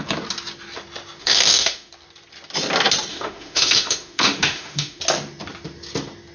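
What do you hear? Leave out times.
Irregular metallic clicks, knocks and clatter of screws being fitted with a screwdriver into a TV's metal chassis.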